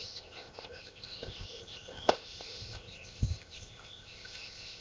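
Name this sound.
water splashing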